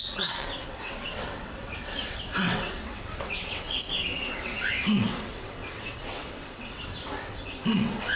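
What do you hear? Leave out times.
A songbird's rapid, high chirping.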